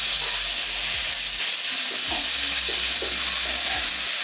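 Potato cubes and chopped tomato frying in oil in a nonstick kadai, with a steady sizzle, while a spatula stirs and scrapes through them now and then.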